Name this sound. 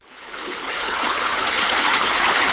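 fountain water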